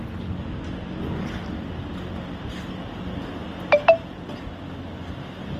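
Two quick bright clinks about a fifth of a second apart, the second a little higher, over a low steady hum.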